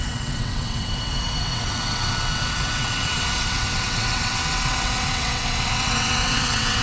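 Electric RC model helicopter, a Minicopter Heli-Baby with a Plettenberg electric motor, flying: a steady whine of motor and rotors, growing louder toward the end as it comes closer.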